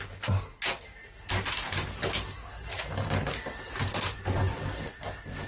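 Tape being pulled and pressed by hand onto flexible plastic conduit: short, scratchy rips and rubs at irregular intervals.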